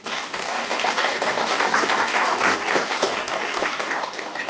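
Audience applauding: many hands clapping together, swelling in the middle and dying away near the end.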